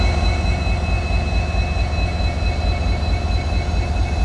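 Indian Railways WDP4B diesel-electric locomotive's 16-cylinder EMD two-stroke engine idling: a steady low rumble with a constant high whine over it.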